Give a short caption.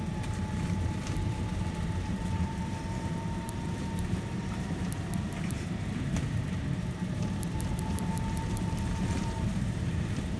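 A car driving slowly, heard from inside its cabin: a steady low engine and road rumble, with faint whining tones that drift slightly in pitch.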